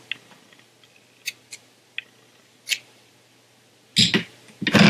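Handling sounds on a tabletop: a few faint ticks, then two louder brief rustling knocks about four and five seconds in.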